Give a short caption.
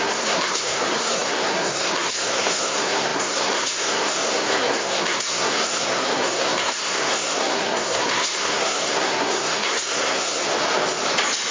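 Horizontal flow-wrap packing machine running: a steady mechanical clatter with a fast, even clicking.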